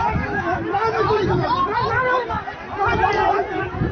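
Several people talking at once close by, a babble of overlapping voices.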